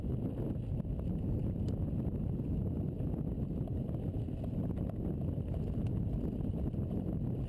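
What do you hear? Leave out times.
Wind buffeting an action camera's microphone as a mountain bike rides a gravel dirt track, with the tyres crunching over stones and the bike rattling.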